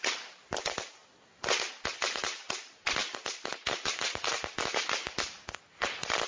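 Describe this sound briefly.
A small Category 1 ground firework hisses briefly as its fuse burns.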